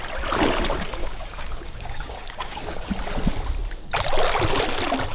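Shallow river water splashing and sloshing around a wader's legs as he moves through the stream, in two louder surges, one about half a second in and one near the end.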